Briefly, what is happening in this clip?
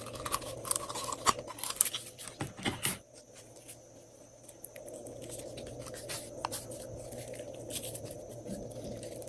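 Glossy slime being squeezed and handled by hand, making sticky clicks and crackling pops.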